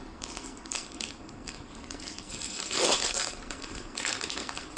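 Foil wrapper of a Pokémon card booster pack crinkling as it is handled and torn open, with one louder, short burst about three seconds in.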